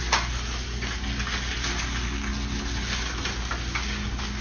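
Iron filings shaken from a small shaker bottle, pattering faintly onto a paper plate as a soft hiss with scattered ticks and one sharper click about a third of a second in. A steady low hum sits underneath.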